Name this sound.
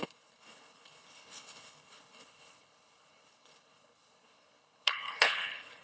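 paintbrush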